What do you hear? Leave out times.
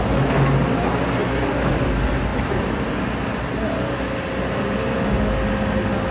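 Diesel engines of a JCB backhoe loader and a JCB wheeled excavator running steadily, a low rumble over general crowd noise.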